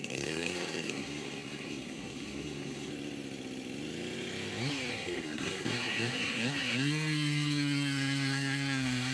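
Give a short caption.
Husqvarna two-stroke chainsaw being started after a quiet stretch.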